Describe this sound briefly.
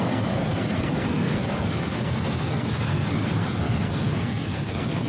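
Steady rushing of a river or stream, with insects chirring high and continuously over it.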